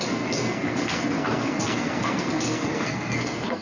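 Wheels of a wheeled plastic cooler rolling across a concrete floor: a steady rumble with a few scattered clicks, stopping near the end.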